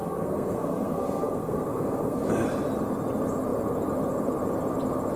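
Low, steady rumble of distant approaching GE diesel-electric locomotives, with an even hiss over it.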